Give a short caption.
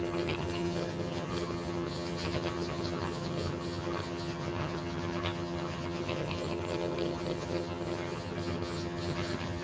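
Belt-driven meat grinder running steadily under load, a constant motor hum with a fixed low tone, as play dough is forced through its grinding plate. The sound swells slightly a couple of times as more dough is fed in.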